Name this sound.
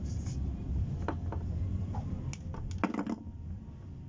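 rooster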